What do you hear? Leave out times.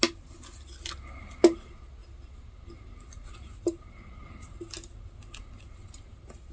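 Hand-stitching a leather sheath: thread rustling as it is drawn through the stitch holes, with a few sharp clicks from the needles and clips.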